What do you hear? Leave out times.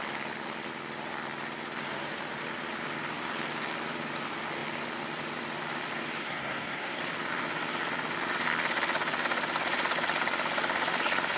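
Helicopter running.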